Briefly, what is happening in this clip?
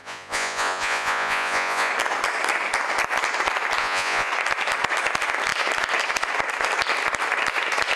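Audience applauding: a few scattered claps.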